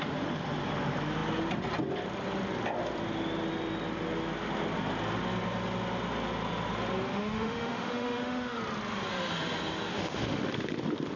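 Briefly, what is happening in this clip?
Volvo L350H wheel loader's diesel engine running and revving under load as it works.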